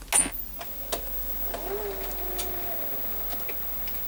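The tape mechanism of a 1988 Panasonic AG500 TV/VCR combo reloading its cassette after power is restored. There is one sharp click, then a few lighter clicks and a faint motor hum that rises briefly and then holds steady.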